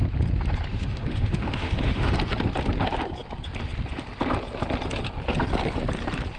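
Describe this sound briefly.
Wind rushing over the camera microphone as a Vitus Sommet CRX full-suspension mountain bike rattles and clatters down a rough grassy trail, with many short knocks from the bike over the bumps.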